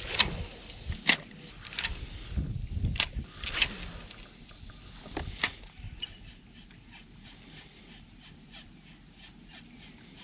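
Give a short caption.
A fishing rod and reel handled in a kayak.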